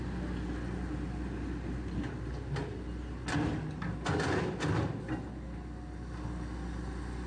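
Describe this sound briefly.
CAT hydraulic excavator's diesel engine running steadily while it digs.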